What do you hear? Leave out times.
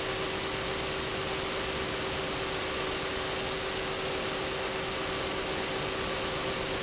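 Align T-Rex 600 RC helicopter heard from a camera mounted on the helicopter: its drive and rotor give a loud, steady whine with a rushing hiss, holding one pitch throughout.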